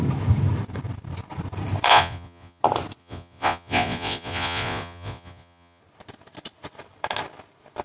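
Small metal parts and a small screwdriver being handled and set down on a wooden workbench: one sharp clack about two seconds in, then a run of lighter clicks and taps, and a few more small clicks near the end.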